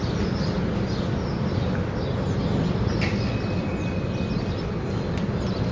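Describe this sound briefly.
Many birds chirping over a steady low hum.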